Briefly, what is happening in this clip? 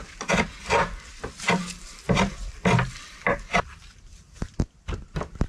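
Hand hoe chopping into and scraping earth, heaping soil against the base of a log wall.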